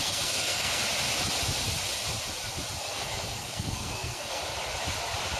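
Ocean waves and surf washing steadily, with wind buffeting the microphone.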